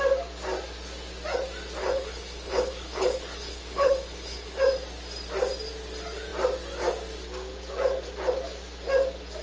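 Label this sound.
dog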